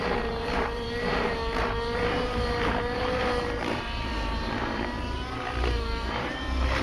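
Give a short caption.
Radio-controlled model helicopter flying overhead: a steady whine from its motor and rotor that wavers up and down in pitch as it manoeuvres.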